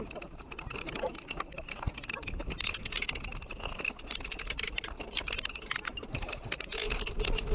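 Rock hammer striking steel chisels into the rock face, sped up in fast motion, so the blows come as a rapid, uneven clatter of sharp clinks and taps.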